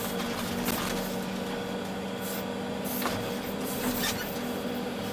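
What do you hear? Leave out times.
Volvo EC380D excavator heard from inside its cab: the diesel engine runs steadily under working load. Irregular knocks and clatters come through as it digs and loads.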